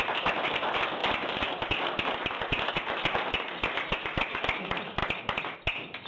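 Small audience applauding with dense, irregular hand claps. The claps thin out near the end, then the sound cuts off suddenly.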